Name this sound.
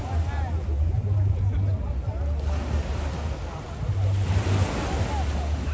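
ocean surf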